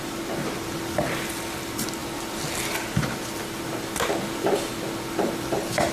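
Raw beef being sliced into strips with a sharp knife on a wooden cutting board: soft cutting sounds with a few scattered taps and knocks on the board, over a faint steady hum.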